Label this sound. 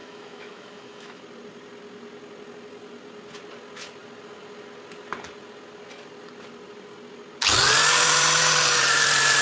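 angle grinder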